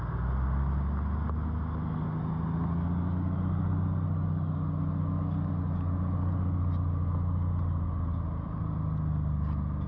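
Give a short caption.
Toyota LandCruiser 80 Series engine running at low speed on a dirt bush track.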